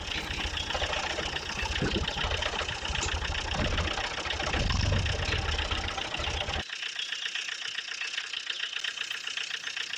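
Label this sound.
engine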